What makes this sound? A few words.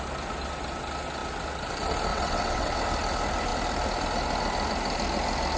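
diesel railcar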